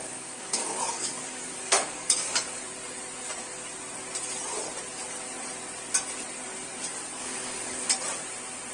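Metal spatula stirring macaroni in masala around a metal kadhai, with irregular scrapes and clinks against the pan, the sharpest about one and a half seconds in. A low sizzle of the frying masala runs underneath.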